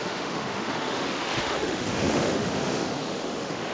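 Surf breaking and washing up the sand, with wind buffeting the microphone; the wash swells louder about one and a half seconds in.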